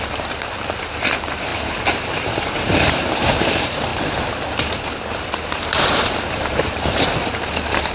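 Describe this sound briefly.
Salal stems being picked and gathered by hand in wet undergrowth: leafy branches rustling, with irregular sharp snaps and cracks over a steady hiss of rain.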